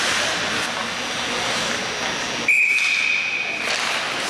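Steady echoing noise of an ice arena during play, with a referee's whistle blown once, a single steady shrill tone of about a second, a little past halfway through.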